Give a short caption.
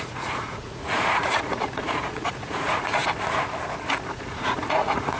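Siamese Snowshoe kittens nursing.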